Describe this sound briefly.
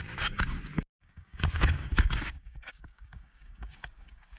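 Husqvarna 125 two-stroke motocross bike being ridden on a dirt track.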